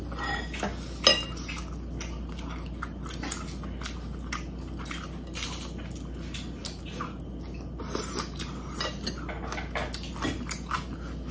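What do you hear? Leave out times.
Close-miked eating of kimchi dumpling rice cake soup: steady chewing with slurps, and a spoon and chopsticks clicking against the bowl.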